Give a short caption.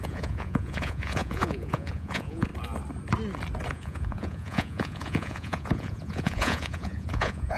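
A basketball dribbled on an asphalt court: repeated sharp, irregular thuds of the ball hitting the ground, mixed with sneaker steps.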